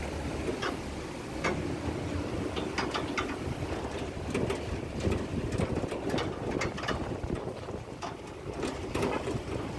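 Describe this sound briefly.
A vehicle jolting along a rough dirt track: a steady low rumble with constant irregular rattles and knocks.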